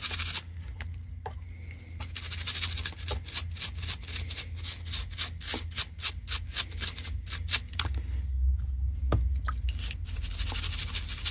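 Toothbrush bristles scrubbing a Swiss Army knife's wet metal tangs and back, in quick, faint, scratchy back-and-forth strokes, with a brief pause about two-thirds of the way through.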